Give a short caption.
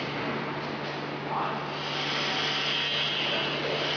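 Vacuum membrane press running through its pressing cycle.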